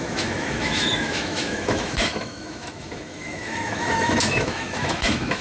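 Several sharp knocks and clacks of kitchen things being handled at the stove, the loudest just over one and a half seconds in and the last a little past five seconds.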